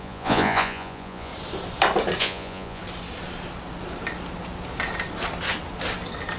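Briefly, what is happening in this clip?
Scattered metal clinks and rattles from handling a spool of braided fishing line on a bolt in a bench vise.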